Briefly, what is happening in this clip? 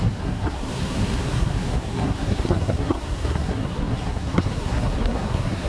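Steady wind rush on the microphone of a motorcycle at road speed, with a Ducati Scrambler's air-cooled L-twin engine running underneath.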